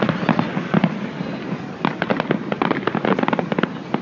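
Fireworks display going off in rapid, irregular bangs and crackles, with a dense volley about two seconds in.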